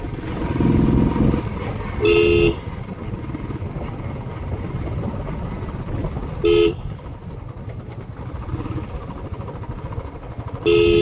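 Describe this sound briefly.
Royal Enfield Classic 350's single-cylinder engine running on the move, swelling and easing with the throttle.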